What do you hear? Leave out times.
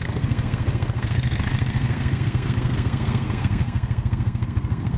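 ATV engine running steadily, with a rapid, even low pulse.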